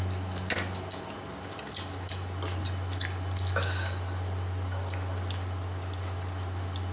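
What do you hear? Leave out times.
Close-up eating sounds: chewing.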